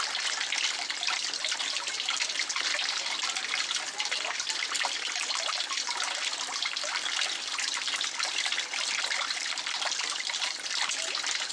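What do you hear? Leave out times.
Water in a garden fish pond trickling and splashing steadily, a continuous patter of small splashes with no let-up.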